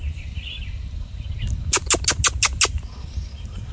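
A quick run of about six sharp clicks about two seconds in, over a steady low rumble of wind on the microphone.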